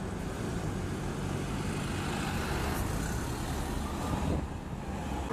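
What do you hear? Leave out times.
Diesel city buses passing and pulling away on a busy road, engines running under steady traffic noise. The sound jumps abruptly a few times as one bus gives way to the next.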